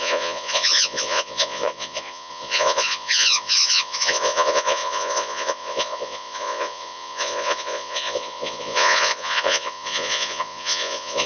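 A PC tower case being handled and its side panel worked off: scattered clicks and knocks with several short high squeaks, over a faint steady tone.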